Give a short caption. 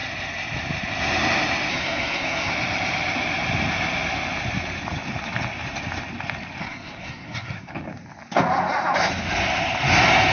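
Old Ford F-250 pickup's engine running as it pulls an empty flatbed trailer across a dirt yard.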